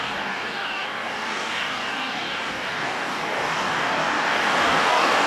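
An approaching electric train, its running noise growing steadily louder from about halfway through. Early on, a short high beep repeats about once a second, then stops.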